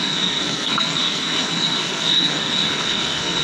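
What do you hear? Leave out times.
Steady chorus of forest insects, a constant high-pitched drone, with scattered clicks and knocks from a camp gas stove, canister and pot being handled.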